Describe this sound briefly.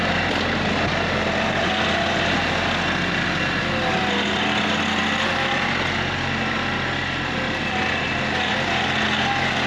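KIOTI CK3510 SE compact tractor's diesel engine running steadily while the tractor drives and carries a log in its front-loader root grapple.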